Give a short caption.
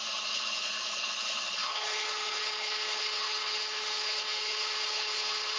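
ShopBot CNC router with a 1/8-inch carbide end mill cutting steel plate: the variable-speed router, at setting 3 of 6, whines steadily over the harsh noise of the cut.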